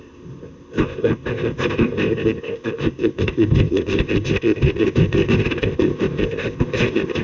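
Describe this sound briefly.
A bare hacksaw blade, used without its handle, sawing back and forth through a thin wooden dowel rod in quick rasping strokes.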